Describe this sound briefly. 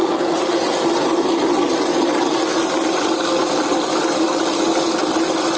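Homemade electric soap mixer, a motor under a plastic bucket spinning a blade, running steadily and whirling used cooking oil and caustic soda into a vortex to make soap. It gives a constant, even motor hum.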